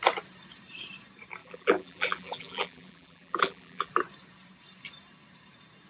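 Scattered small clicks, snaps and rubbing as floss drags a rubber dam down through the tight contacts between a dentiform's teeth, handled with gloved fingers. The sounds come irregularly, a few each second at most, with short gaps between them.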